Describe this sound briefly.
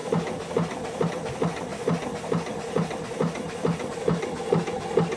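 Small antique steam engine running steadily.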